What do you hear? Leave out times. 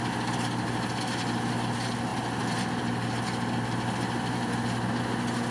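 New Holland Clayson 1530 combine harvester running steadily at constant speed while harvesting oats, its engine and threshing machinery at an even pitch.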